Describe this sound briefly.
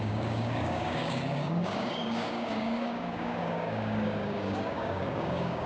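Supercar engines running as the cars move slowly along a city street, in separate clips that each stop suddenly with a brief silence before the next.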